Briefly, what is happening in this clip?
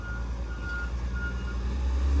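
An Autocar ACX garbage truck with a Rapid Rail automated side-loader body, its engine running with a steady low rumble.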